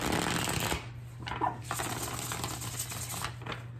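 A deck of tarot cards being shuffled by hand: a loud burst of quick riffling clicks in the first second, then a longer, softer stretch of shuffling about two seconds in.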